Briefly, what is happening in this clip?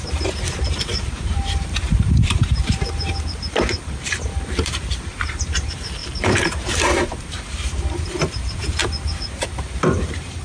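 Scattered clicks, knocks and rubbing as gloved hands twist and pull a Honda Dio scooter's carburetor off its intake manifold and rubber hoses.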